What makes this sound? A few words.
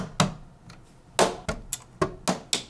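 LEGO bricks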